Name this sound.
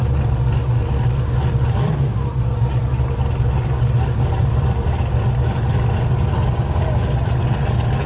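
race car engine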